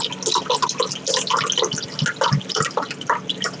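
Red-wine sangria poured from a bottle into a drinking glass: a run of irregular glugs and splashes as the glass fills.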